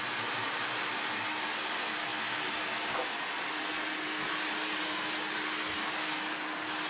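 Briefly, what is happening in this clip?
Electrolux Super J canister vacuum running steadily as its nozzle is worked over the floor.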